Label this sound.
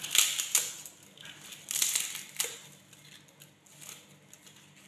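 dry leaves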